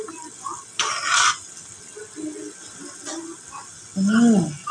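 Metal spoon stirring noodle soup in a metal pot, with a short scraping swish about a second in. A person's voice comes in near the end.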